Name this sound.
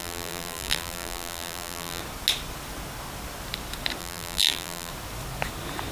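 flintknapping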